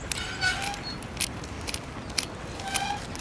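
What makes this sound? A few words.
roundabout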